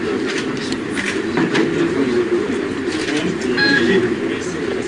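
Indistinct chatter of many people talking at once in a room, with frequent sharp clicks scattered through it and a short high beep-like note near the end.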